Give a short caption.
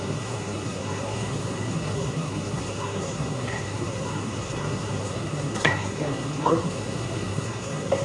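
Kitchen knife chopping parsley on a wooden cutting board: a run of light, quick taps over a steady hiss from the stove.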